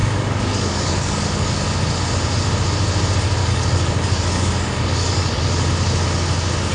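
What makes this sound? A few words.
machine hum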